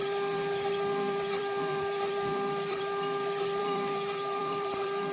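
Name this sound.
CNC router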